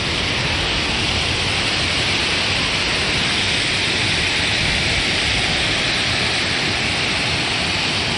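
Water of an artificial three-tier rock waterfall cascading down the rock face into the pool below, a steady rushing splash.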